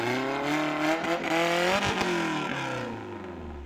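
Modified Maruti Gypsy off-roader's engine revving hard under load in mud, the revs rising and falling several times, then easing off and fading near the end.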